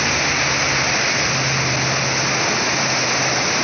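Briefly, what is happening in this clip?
Steady rushing of floodwater surging through a river's whitewater rapids, a continuous loud noise with no break.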